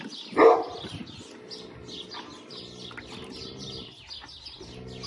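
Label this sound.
dog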